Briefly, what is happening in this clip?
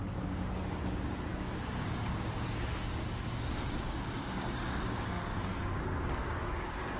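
Electric bike on the move: wind rushing over the microphone and tyre and road noise, steady throughout.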